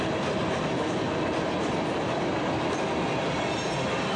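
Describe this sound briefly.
Norfolk Southern freight train's covered hopper cars rolling past close by: a steady rumble and rattle of wheels with clickety-clack over the rail joints.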